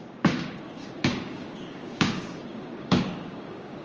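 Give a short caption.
Basketball dribbled on a wooden plank floor.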